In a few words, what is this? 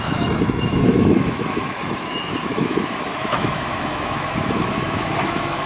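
garbage truck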